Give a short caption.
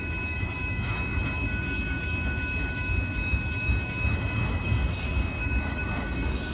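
Freight train of autorack cars rolling steadily past a grade crossing: a continuous low rumble of wheels on rail, with thin high-pitched tones held over it throughout.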